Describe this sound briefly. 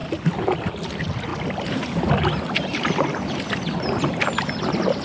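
Double-bladed kayak paddle strokes splashing and dripping, with water rushing along the hull and many short splashes.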